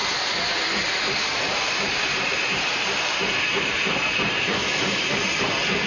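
Steam hissing steadily and loudly in the cab of the Furka steam railway's locomotive No. 1, an HG 3/4 rack-and-adhesion steam engine, as it runs under steam.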